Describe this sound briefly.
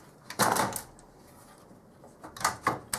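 Irregular clicks, knocks and short rattles of circuit boards and metal parts being handled and lifted out of a network switch's sheet-metal chassis during disassembly.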